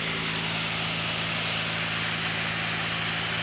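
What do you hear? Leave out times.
Mahindra 265 DI tractor's three-cylinder diesel engine running steadily under load while it drives a wheat thresher, mixed with the thresher's dense noise as straw is fed through.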